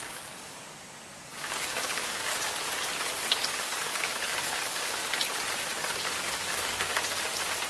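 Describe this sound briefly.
Garden water curtain: a sheet of water falling from an overhead beam and splashing below, a steady rain-like hiss with scattered drips.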